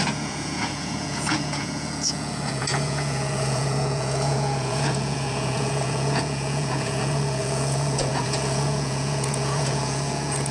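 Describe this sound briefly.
JCB 3DX backhoe loader's diesel engine running steadily under load while the backhoe digs and swings earth into a tipper truck.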